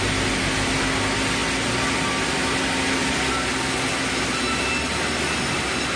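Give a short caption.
Sawmill band saw running with a steady whine and hiss as red meranti timber is fed through it and cut.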